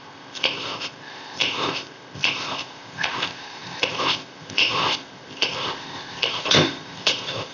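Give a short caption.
Paring knife slicing smoked sausages on a ceramic plate.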